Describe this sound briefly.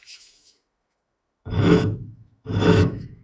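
Hand-sanding a round wooden axe handle clamped in a vise.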